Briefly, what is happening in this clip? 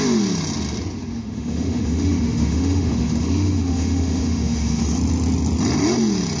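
Big-block Ford V8 in a mud-racing truck, loud throughout.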